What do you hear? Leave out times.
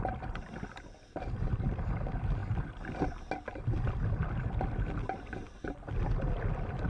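Scuba diver breathing through a regulator, heard underwater.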